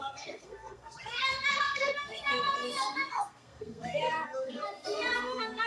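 Raised, high-pitched voices talking and calling out, in two long stretches with a short lull in the middle.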